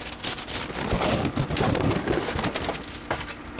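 Paper rustling and crinkling as sheets of red-and-white checkered deli paper are pulled down and handled, loudest about half a second in.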